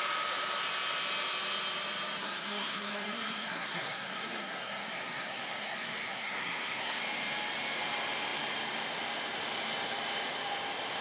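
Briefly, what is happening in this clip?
Boeing 757-200 jet engines whining at taxi power as the airliner turns close by onto the runway.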